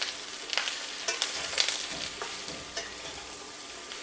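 Metal spatula scraping and clicking against a stainless steel kadhai as diced bottle gourd is stirred in hot oil, over a steady sizzle of frying. The clicks come irregularly, a few each second.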